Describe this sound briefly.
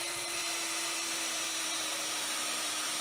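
Portable metal-cutting bandsaw running steadily through a 50 mm round bar of hard turning steel: a steady motor whine with several tones over the hiss of the blade in the cut.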